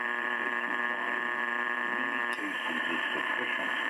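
Elecraft K3 receiver audio on 80 meters: a steady buzz of power-line noise masking an AM voice signal. About two and a half seconds in, with a click, the noise blanker cuts in, the buzz drops away and the AM voice comes through.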